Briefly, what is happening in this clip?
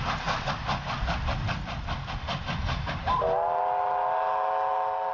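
Victorian Railways K class 2-8-0 steam locomotive working hard on approach.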